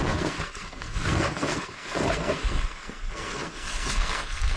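Irregular rustling and crinkling of tent fabric and gear being handled, in uneven swells and short bursts, as a bivouac tent is packed up.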